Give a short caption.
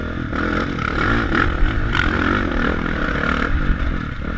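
Motocross bike engine ridden hard, revving up and down as the rider works the throttle, with the sound dropping away sharply for a moment a few times. Heard from a helmet-mounted camera, with heavy wind buffeting on the microphone.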